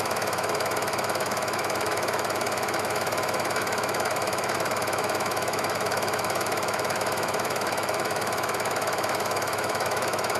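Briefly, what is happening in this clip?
Cine film projector running, a steady, unchanging mechanical noise.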